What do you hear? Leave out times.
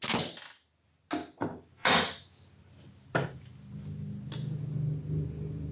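Pneumatic nail gun firing into pine boards.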